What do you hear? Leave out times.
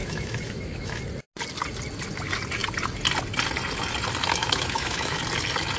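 Water pouring and trickling.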